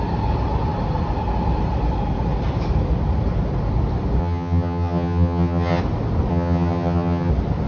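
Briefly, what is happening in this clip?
Washington Metro 6000-series railcar running at speed, heard from inside the car: a steady rumble of wheels on rail.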